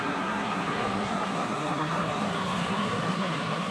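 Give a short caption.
1970 International Harvester 1456's turbocharged six-cylinder diesel engine idling steadily.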